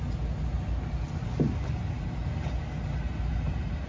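Steady low room hum, with one short knock about one and a half seconds in.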